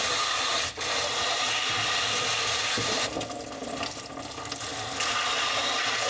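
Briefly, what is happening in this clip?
A handheld sprayer sends a steady hiss of water spray onto a plastic table and raw pig intestines.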